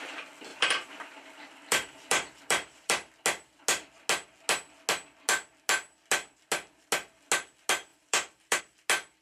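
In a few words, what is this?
hammer on anvil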